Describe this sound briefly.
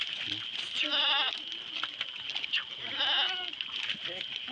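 A herd of goats bleating.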